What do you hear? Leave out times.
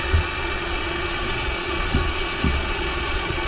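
Vehicle engine running steadily.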